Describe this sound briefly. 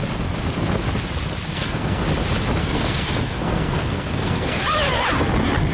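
Blizzard wind buffeting a small dome tent, heard from inside: a steady low rumble of wind with sharp snaps and flaps of the tent fabric.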